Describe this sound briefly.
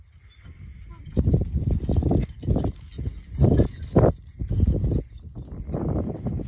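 A team of two Belgian mules pulling a walking plow through garden soil: harness, chains and plow rattling, and hooves on the ground.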